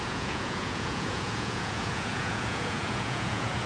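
Steady rushing of water pouring down the Houston Water Wall, a large outdoor fountain, heard as a loud, even roar.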